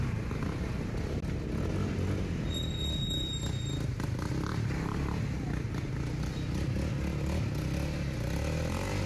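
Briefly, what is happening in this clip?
Yamaha Raptor 700 quad's single-cylinder engine revving again and again as the ATV is ridden and slid around, with bursts of throttle rising and falling.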